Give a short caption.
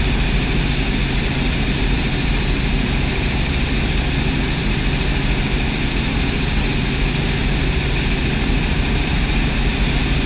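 Helicopter in cruise heard from inside the cabin: the engine and rotors make a steady drone with a thin high whine held above it.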